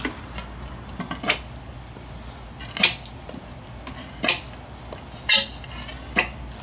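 Scattered sharp clicks and knocks, about seven in all, as a Kawasaki KZ400 front fork leg is handled and tipped over a plastic drain funnel. The loudest comes about five and a half seconds in.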